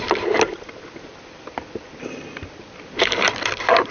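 Underwater recording from a camera just below the surface: sharp clicks and splashy crackle of water and handling around the camera housing, in a burst at the start and again for the last second, quieter in between.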